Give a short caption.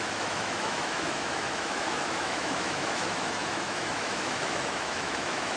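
Whitewater rapids of a slalom course rushing steadily.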